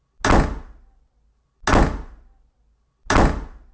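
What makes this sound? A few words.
thud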